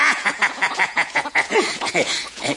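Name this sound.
chicken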